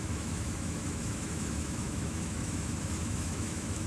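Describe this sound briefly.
Steady, loud low engine drone with a hiss over it, unchanging throughout.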